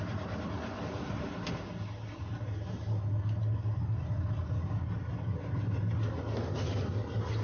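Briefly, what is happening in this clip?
Outboard motor of a small center-console boat running at low speed under tow load.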